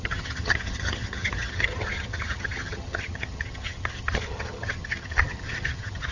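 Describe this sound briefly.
Thinned carpenter's wood filler being stirred in a small cup: faint, irregular little clicks and scrapes of the tool against the cup, over a low steady hum.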